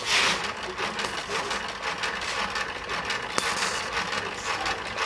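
Steam locomotive's mechanical lubricator being turned by its hand crank: a fast, even mechanical clicking, with one sharper click about halfway through. It is pressing superheated-steam oil through the lines to the cylinders and valves, and the lines are now full.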